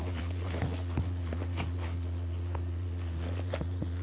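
Camera handling noise: scattered knocks and rubbing clicks as the camera is moved against a cotton T-shirt and touched by a hand, over a steady low hum.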